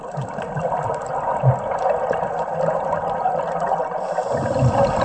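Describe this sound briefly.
Underwater recording of a scuba diver's regulator.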